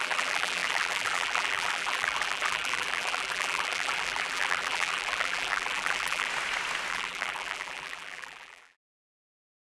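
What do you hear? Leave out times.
Concert audience applauding at the close of a performance.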